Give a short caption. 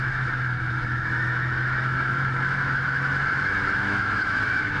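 Modified race car's engine running hard at racing speed, heard from on board the car, its pitch rising and falling repeatedly as it goes around the oval.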